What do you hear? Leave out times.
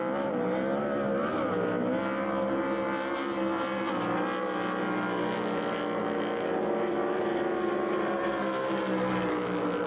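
Cracker Box inboard race boats running hard, more than one engine heard at once, their pitch wavering up and down as they speed past and round the course.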